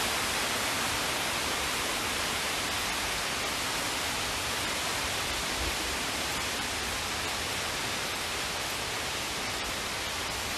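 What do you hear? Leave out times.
Large indoor waterfall pouring steadily, a constant rushing that slowly grows fainter.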